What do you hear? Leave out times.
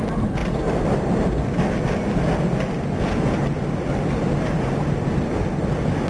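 New York City subway train running along the track: a steady, loud rumble of wheels on rails, with a few faint clicks.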